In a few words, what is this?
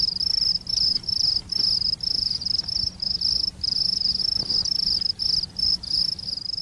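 cricket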